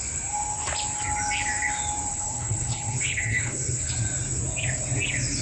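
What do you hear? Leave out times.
Outdoor ambience: scattered short bird chirps over a steady high insect drone.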